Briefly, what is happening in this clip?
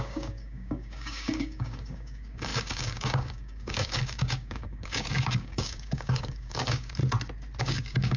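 Dishes and kitchen utensils clinking and knocking during home cooking, over a steady low hum. There are two spells of sharp clicks and clatter.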